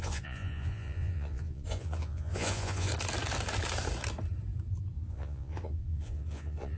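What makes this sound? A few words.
paper bag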